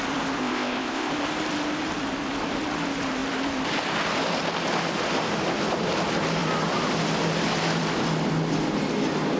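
Outboard motors of a center-console boat running at speed, a steady engine drone over the rushing hiss of spray and waves off the hull. The engine note drops lower about three and a half seconds in.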